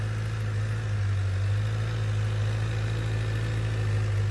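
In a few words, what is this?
motorcycle engine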